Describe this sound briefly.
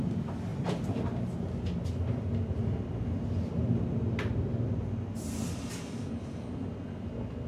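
Electric suburban train heard from inside the carriage: a steady low rumble of running gear, with the wheels clattering over the rails.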